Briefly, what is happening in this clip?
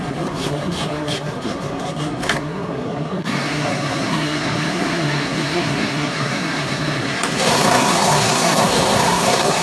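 Small shop power tools finishing a wooden wand, one after another: the wood lathe spinning the wand while a cloth rubs it.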